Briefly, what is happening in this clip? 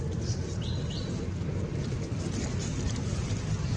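Outdoor ambience: a steady low rumble.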